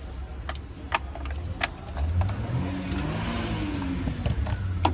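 A motor vehicle's engine passes by, its note rising and then falling through the middle, over a steady low traffic rumble. Several sharp plastic clicks sound as wiring-harness connectors are unclipped in the engine bay.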